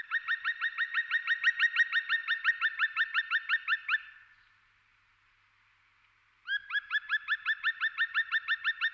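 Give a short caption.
Male black woodpecker calling.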